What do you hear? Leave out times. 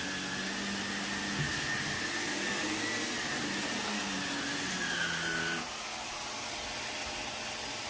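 Shark upright vacuum running on carpet: a steady motor drone with a high whine that wavers slightly as it is pushed back and forth.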